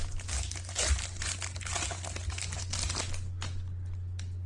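Foil wrapper of a trading-card pack crinkling as it is torn open, stopping about three seconds in, followed by a couple of light clicks of the cards being handled. A steady low electrical hum runs underneath.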